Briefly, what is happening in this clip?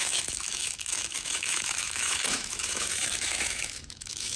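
Clear plastic wrapping crinkling and tearing as it is pulled off a scooter fork.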